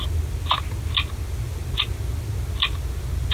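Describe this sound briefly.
2010 Baby Alive doll sucking on a pacifier.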